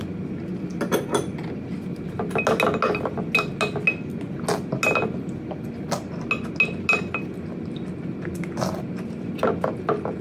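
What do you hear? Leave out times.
Eating sounds: chewing.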